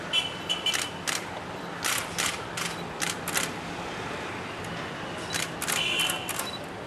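Several photographers' camera shutters clicking in quick irregular clusters, a dozen or so clicks with a pause in the middle, along with a couple of short high beeps.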